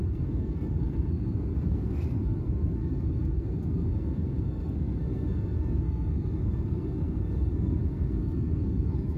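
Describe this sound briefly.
Steady in-cabin noise of a Boeing 757-200 on descent: a dense, low rumble of engines and airflow over the fuselage, with faint steady high whine tones.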